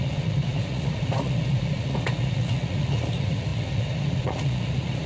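Steady low background hum, with a few faint ticks, about three of them, spread through it.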